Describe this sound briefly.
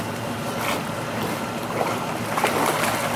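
Pool water splashing and sloshing as German Shepherd dogs swim and paddle, with scattered sharper splashes.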